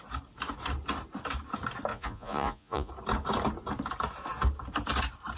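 Irregular light clicks and taps of plastic parts being handled and pressed into place inside the opened cabinet of a Philips ARC33 radio cassette recorder as its cassette mechanism is refitted, with one louder click near the middle.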